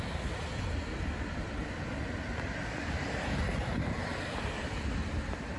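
Wind buffeting the microphone: a gusty low rumble over a steady outdoor hiss.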